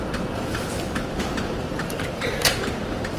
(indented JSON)
{
  "title": "Heraklion Airport, Heraklion, Crete - baggage belt",
  "date": "2012-09-24 02:41:00",
  "description": "ambience of the luggage hall. passengers picking up their bags. mic close to the baggage conveyor belt.",
  "latitude": "35.34",
  "longitude": "25.17",
  "altitude": "36",
  "timezone": "Europe/Athens"
}